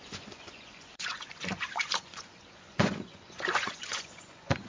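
Wet vegetables being handled in a plastic colander: a series of short, irregular rustles and splashes, the loudest about three seconds in.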